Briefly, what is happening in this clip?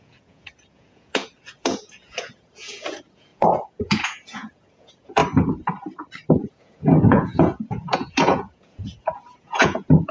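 Irregular knocks, clunks and short clattering of hand tools and metal parts being handled and struck against a steel axle shaft yoke as a new U-joint is fitted.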